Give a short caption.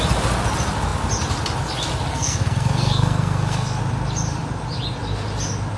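Roadside traffic noise.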